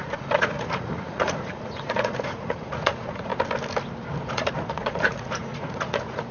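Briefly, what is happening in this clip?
Reverse-leg digitigrade stilts clacking and tapping on concrete paving as the wearer walks.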